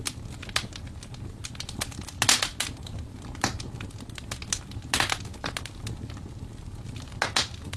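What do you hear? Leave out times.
Wood fire crackling in a fireplace: irregular sharp pops and snaps, some much louder than others, over a steady low rumble.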